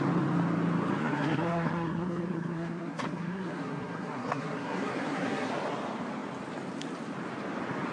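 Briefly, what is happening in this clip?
Passing road traffic.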